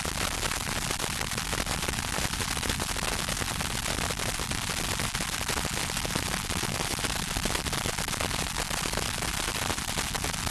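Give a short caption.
Loud, steady static hiss filling the sound track, even and unchanging, with no speech over it.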